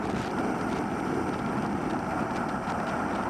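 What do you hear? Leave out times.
Steady wind rushing over the microphone of a handlebar-mounted Cycliq Fly 12 bike camera, mixed with road noise from the moving bicycle.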